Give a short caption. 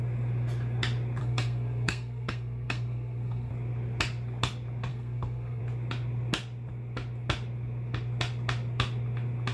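Clear acrylic stamp block tapped again and again on ink pads while inking a leaf stamp.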